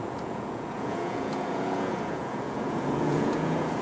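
2018 Mercedes CLS heard from inside the cabin, accelerating over tyre and road noise. The engine's pitch rises, drops back once about halfway through as the automatic shifts up a gear, then rises again.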